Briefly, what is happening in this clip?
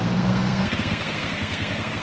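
Toyota Tacoma pickup engine running and revving as it drives through a shallow river, with water splashing and rushing around the wheels.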